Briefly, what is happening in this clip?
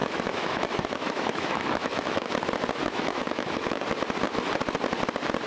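Fireworks going off in a dense, unbroken run of rapid bangs and crackling.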